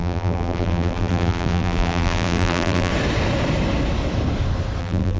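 JR Freight EF510 electric locomotive running light, with no wagons behind it, passing close by, its wheels running on the rails. The noise swells to its loudest about halfway through as it goes past.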